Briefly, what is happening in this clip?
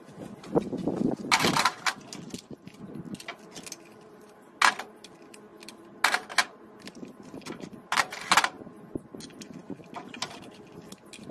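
Hands working a plastic fuse and relay box loose from an engine-bay wiring harness, with hand tools beside it. There are several short, sharp rattling clatters.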